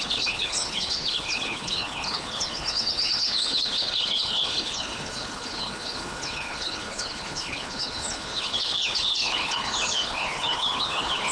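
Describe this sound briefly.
Several songbirds singing faintly, overlapping quick runs of high chirps and trills that come and go, over a soft steady background hiss.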